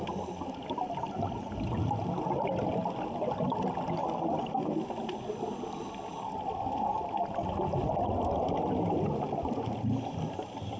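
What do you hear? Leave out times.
Muffled water swirling and gurgling, heard from underwater through a waterproof camera housing, with the sound rising and falling in waves.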